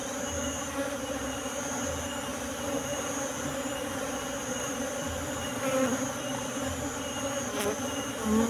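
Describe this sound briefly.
A large colony of Asian honey bees (Apis cerana) buzzing steadily as the swarm is shaken off cardboard into a wooden hive box.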